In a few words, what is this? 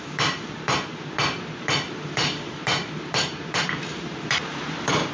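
forging hammer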